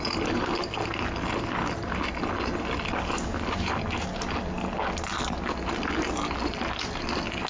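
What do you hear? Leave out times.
Close-miked chewing and biting of a mouthful of spicy cold buckwheat noodles (bibim naengmyeon) with charcoal-grilled pork: a steady stream of small crunches and mouth clicks.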